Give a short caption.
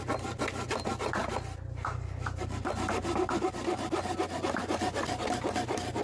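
Silky Pocket Boy folding saw cutting through a wooden board in quick short back-and-forth strokes, pausing briefly a few times.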